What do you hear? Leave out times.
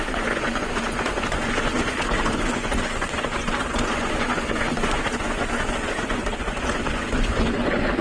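Mountain bike rolling down a loose, rocky trail: tyres crunching and skittering over gravel and rock, with the bike rattling and many small knocks over the ride.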